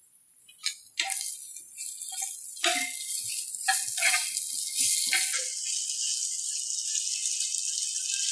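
Light clinks and taps of kitchen utensils against dishware, about seven over several seconds, some with a short ring, over a faint steady hiss.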